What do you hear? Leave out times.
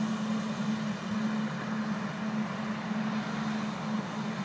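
A tractor-mounted C&N Bug Vac, a vacuum for lygus bugs, running as it works along the crop rows: a steady mechanical drone of the tractor engine and the vacuum's blower fans, with a low hum that wavers slightly.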